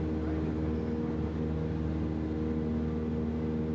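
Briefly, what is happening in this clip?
Cessna 172SP's four-cylinder Lycoming engine and propeller running steadily during the climb-out, heard inside the cabin as an even drone over constant airflow noise.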